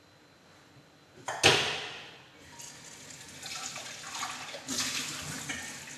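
Kitchen tap turned on about a second in, gushing hard at first, then running steadily into a stainless steel pot in the sink, the sound shifting as the pot fills.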